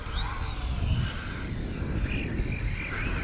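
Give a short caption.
Brushless 3670 motor of a VKAR Racing Bison V2 RC truggy whining, its pitch rising and falling with the throttle as the truggy is driven, over a steady low rumble.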